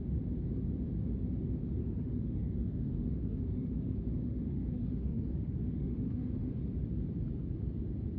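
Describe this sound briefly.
Steady, loud, low rumble of an airplane in flight, the engine and air noise heard from inside the passenger cabin.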